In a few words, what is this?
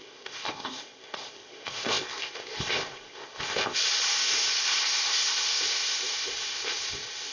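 food sizzling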